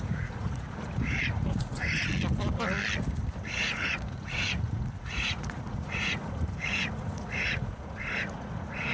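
Ducks quacking: about a dozen evenly spaced quacks, starting about one and a half seconds in, loudest early on and growing fainter toward the end.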